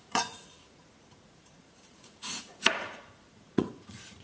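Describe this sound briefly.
A kitchen knife trimming and cutting through a lotus root on a wooden cutting board, in irregular strokes.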